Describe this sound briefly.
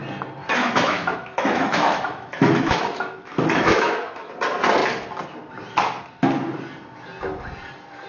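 Homemade electric beer-can crusher flattening aluminium cans.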